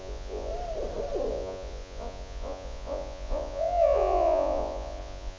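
Barred owl giving its rhythmic 'who cooks for you, who cooks for you all' hooting: a run of short hoots, then a longer hoot that slides down in pitch near the end.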